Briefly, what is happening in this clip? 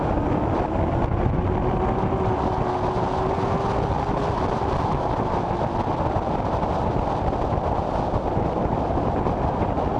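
Late Model Stock race car's V8 engine running hard at racing speed, heard from inside the car.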